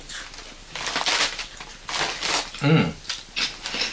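Crunchy prawn crackers being chewed: a few short crackly crunches, with a brief hummed voice sound just before three seconds in.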